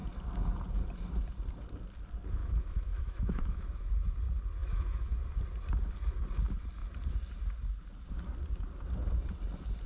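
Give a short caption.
Wind buffeting the microphone in a steady low rumble while a snowboard slides and scrapes over packed snow, giving a rough hiss with many small scratchy ticks.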